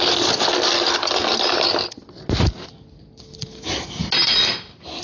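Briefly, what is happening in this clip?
Rustling and clattering of objects being handled.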